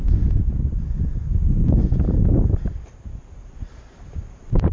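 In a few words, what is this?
wind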